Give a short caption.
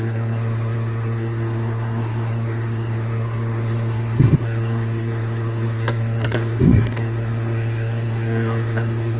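Steady low electrical hum with a light fan hiss from the powered-on test PC, with a few faint knocks and clicks of handling.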